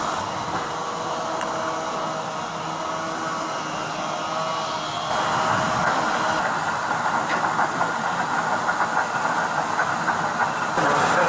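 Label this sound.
steam locomotive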